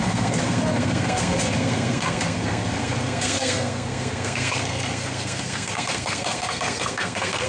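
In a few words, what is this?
spoon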